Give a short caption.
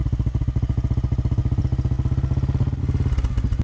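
Royal Enfield motorcycle's single-cylinder engine running.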